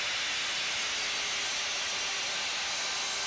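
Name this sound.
mitre saw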